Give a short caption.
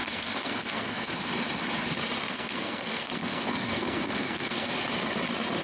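Steady rushing hiss of a dog sled moving at speed over a snowy trail, its runners sliding on the snow.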